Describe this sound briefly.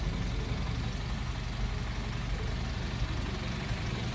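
A machine running steadily with a low, even hum, like an engine at idle.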